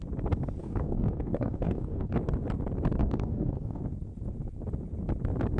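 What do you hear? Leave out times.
Wind buffeting a phone's microphone.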